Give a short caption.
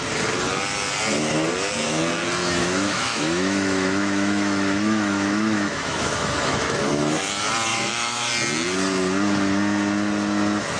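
Single-cylinder four-stroke engine of a Honda off-road buggy revving hard under load. Its pitch climbs, holds and drops sharply again and again as the throttle is opened and closed over rough ground.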